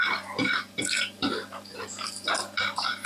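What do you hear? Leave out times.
Close-up eating sounds of people eating rice and curry with their hands: wet chewing, lip smacks and short irregular clicks.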